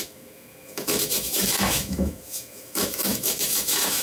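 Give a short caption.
Kitchen knife slicing a red onion on a wooden chopping board: about five short runs of quick taps as the blade cuts through and knocks the board, with brief pauses between runs.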